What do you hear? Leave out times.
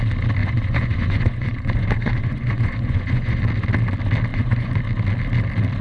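Single piston engine and propeller of a high-wing light aircraft running steadily as it taxis, a continuous low drone.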